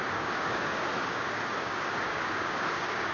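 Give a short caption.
Ocean surf breaking, heard as a steady, even rush of noise with no pauses or separate events.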